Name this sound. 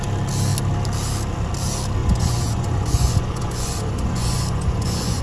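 outboard motor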